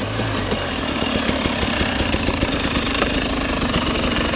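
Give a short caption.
Two-stroke single-cylinder engine of a 2020 KTM 300 XC-W TPI dirt bike being ridden, revs rising and falling with the throttle.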